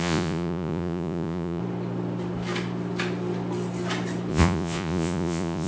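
Refrigerator door being opened and things being moved about on its shelves: a series of light clicks and knocks, the loudest about four and a half seconds in and a thump near the end, over a steady low hum.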